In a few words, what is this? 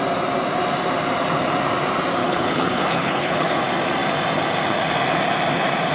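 gas torch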